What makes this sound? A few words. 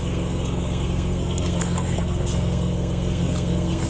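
poultry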